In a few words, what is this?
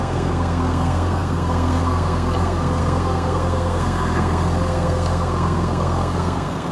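backhoe loader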